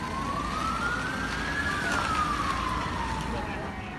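Emergency vehicle siren wailing: one slow sweep rising in pitch for about two seconds, then falling for the next two, over the noise of a busy street.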